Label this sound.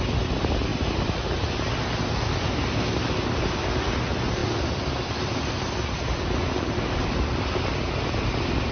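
boat wake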